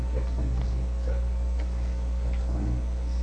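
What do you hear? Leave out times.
Steady electrical mains hum with a few faint scattered clicks.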